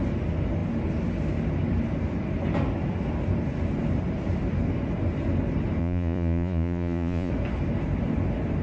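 Steady low rumbling room noise with no voices.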